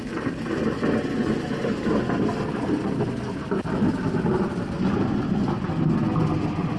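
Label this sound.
rumbling noise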